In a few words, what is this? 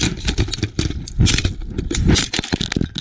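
drone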